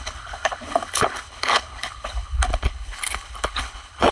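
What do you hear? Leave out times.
Hollow charcoal briquettes clunking and scraping as they are stacked over kindling in a metal bucket stove: a run of irregular light knocks.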